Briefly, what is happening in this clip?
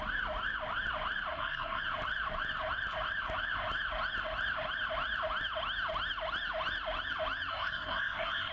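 Fire engine siren sounding a fast, continuous up-and-down warble as the aerial platform truck approaches on an emergency run.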